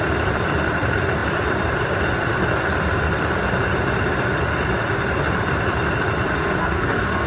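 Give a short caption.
Warehouse conveyor system running: a steady mechanical drone from powered roller and belt conveyors, with several constant high tones and no distinct knocks.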